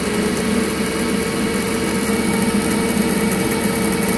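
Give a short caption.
Cooling fans of a bank of switching power supplies running with a steady hum and whir.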